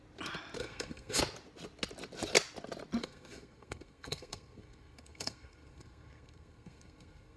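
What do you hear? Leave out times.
Scattered clicks, clinks and knocks of handling a stainless steel bowl of raw chicken and its contents.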